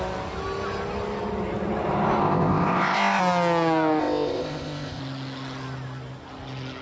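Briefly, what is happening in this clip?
An engine droning with a clear pitch that rises and falls with the throttle.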